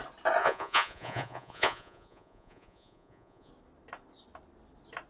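Rustling and knocking as the automatic coop door unit and its solar panel cable are handled on a table, then a few soft clicks as buttons on the door's control panel are pressed. Faint high chirps are heard between the clicks.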